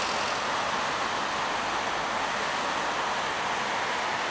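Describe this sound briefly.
Boeing 787-8 jet engines after landing.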